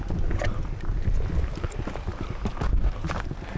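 Footsteps and rustling of people walking at night over rough ground, irregular knocks and crunches over a heavy low rumble on the microphone.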